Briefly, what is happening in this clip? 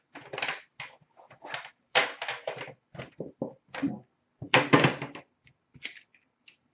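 Metal trading-card tins being handled and set down on a glass counter.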